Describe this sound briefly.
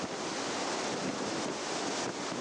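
Water washing across a flooded ship's deck, with wind blowing on the microphone: a steady, loud rush with no pauses.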